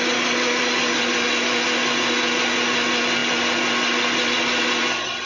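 Electric mixer grinder running at full speed, blending watermelon juice in its jar with a steady motor whine and churning hiss. The sound eases slightly about five seconds in.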